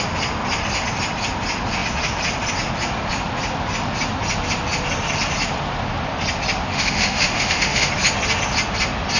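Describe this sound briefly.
Insects buzzing high and shrill in rapid, even pulses.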